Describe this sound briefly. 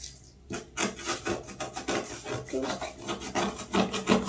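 Fingertip rubbing and scratching across a sheet of paper on a plastic-topped table.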